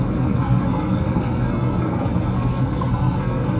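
Steady hum of the Malkus chaotic waterwheel's water pump, with water running through the nozzles into the wheel's leaky chambers as the wheel turns.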